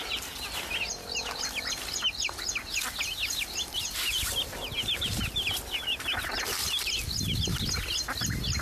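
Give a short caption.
Baby chicks peeping constantly in quick, high, falling cheeps.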